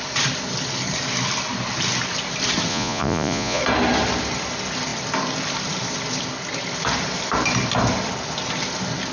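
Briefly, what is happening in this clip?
A few scattered clinks of dishes.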